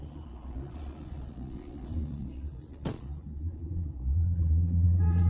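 Trolleybus interior: low rumble of the vehicle rolling, a single sharp click about two and a half seconds in, then the electric traction drive whining and rising steadily in pitch as the trolleybus accelerates, growing louder toward the end.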